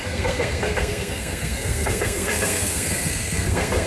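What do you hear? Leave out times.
Container freight train's wagons rolling past at speed: a steady low rumble with repeated clacks from the wheels on the track.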